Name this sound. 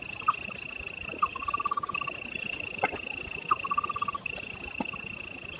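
insect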